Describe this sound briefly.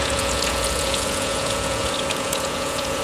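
Battered meat pieces deep-frying in a cast-iron skillet of hot oil: a busy sizzle with many small crackling pops over a steady hum.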